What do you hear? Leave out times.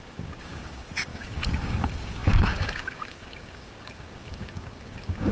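River water lapping and sloshing close to the microphone in a steady wash.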